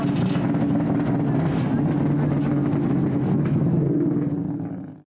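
Subaru Impreza rally car's turbocharged flat-four engine idling steadily, with voices over it. The sound cuts off suddenly near the end.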